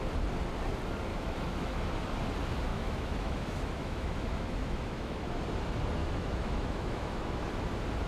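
Ocean surf breaking on a sandy, rocky beach: a steady, unbroken wash of noise, with wind rumbling on the microphone.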